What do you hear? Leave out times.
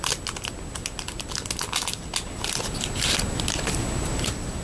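Foil Magic: The Gathering booster pack wrapper being torn open and crinkled, in irregular bursts of crackling with short pauses between them.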